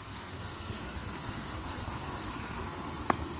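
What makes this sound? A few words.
blowing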